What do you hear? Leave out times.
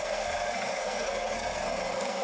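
Total 850 W corded drill in plain drill mode boring a 32 mm hole into a wooden block with a large wood bit. The motor runs steadily under load, its pitch wavering as the bit cuts.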